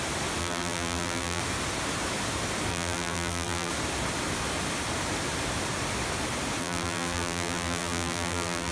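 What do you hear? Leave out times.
Steady, loud rush of a fast torrent of muddy whitewater foaming past a river water intake.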